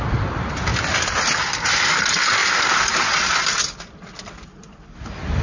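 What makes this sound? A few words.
roasting turkey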